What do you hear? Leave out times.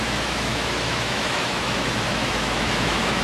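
Steady, dense hiss of typhoon rain and wind, with a few faint knocks.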